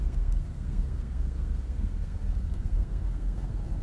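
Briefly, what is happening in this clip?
Loud, steady low rumble with an even hiss over it.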